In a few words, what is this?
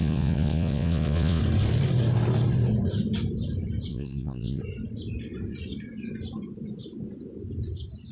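vehicle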